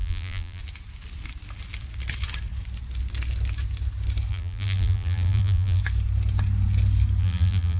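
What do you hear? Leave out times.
Meat sizzling in a skillet over an open wood fire, with scattered sharp crackles and clicks as wooden stick tongs turn the pieces.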